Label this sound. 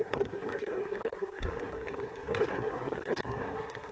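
water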